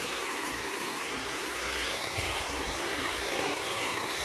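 Power saw running steadily while cutting out a wooden stump. It starts abruptly and runs without a break, with a low hum under it.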